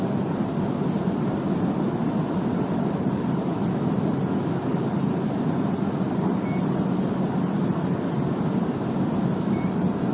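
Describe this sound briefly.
Nakami DV 11140 portable evaporative air cooler's fan running steadily. About ten short, high beeps from its control panel sound as its buttons are pressed.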